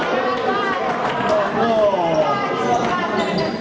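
Basketball game sounds in a gym: a ball bouncing on the hardwood floor while several players and people on the benches call out over one another.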